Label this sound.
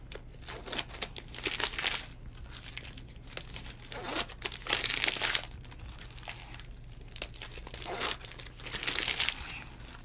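card pack wrapper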